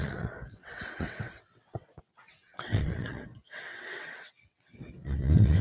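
A woman breathing hard, about five audible breaths in and out, as she catches her breath after a cardio workout segment.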